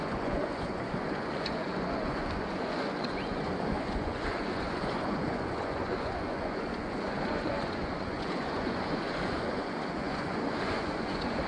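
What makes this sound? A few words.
river rapid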